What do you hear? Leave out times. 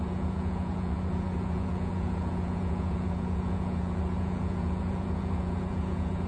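MP36 diesel passenger locomotive idling with a steady drone while the train stands at the platform.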